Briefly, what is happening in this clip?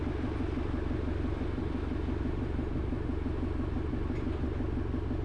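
A motor vehicle engine running steadily close by, with a fine regular pulse in its low note.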